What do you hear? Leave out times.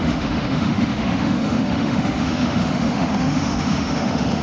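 Saint Petersburg Metro train running along the station platform: a loud, steady low rumble on the rails.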